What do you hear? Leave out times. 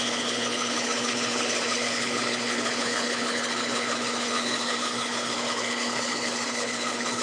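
Bandsaw running steadily, its motor humming while the blade cuts through a turned wooden blank to split it in two.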